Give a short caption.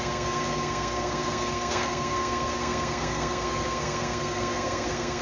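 Tilt-head stand mixer running steadily at speed, its motor giving a constant hum with a few steady tones while it beats cake batter.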